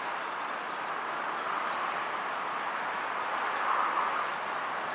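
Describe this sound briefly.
Steady, distant running noise of an approaching container train hauled by an ET22 electric locomotive.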